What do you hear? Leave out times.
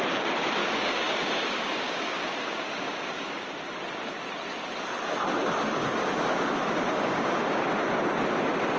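Ocean surf washing onto a beach, a steady wash that swells with each set of breaking waves.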